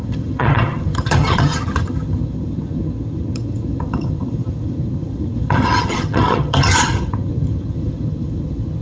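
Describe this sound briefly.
Chef's knife dicing a green bell pepper on a plastic cutting board.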